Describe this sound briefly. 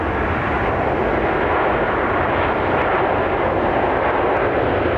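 Jet engines of a twin-engine Airbus A330 at takeoff power, a steady, loud roar.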